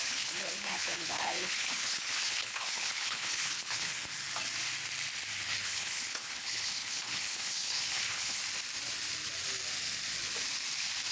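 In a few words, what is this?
frying pan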